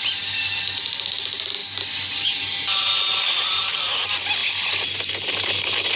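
Wooden knocks from a mallet on a pine leg joint, then a handheld power drill running from about two and a half seconds in as a bit bores into a pine table leg.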